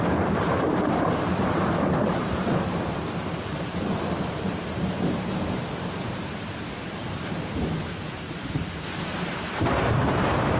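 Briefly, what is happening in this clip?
A deep, loud rumbling roar. It eases off.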